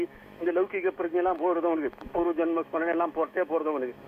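Speech only: a man speaking, with brief pauses between phrases.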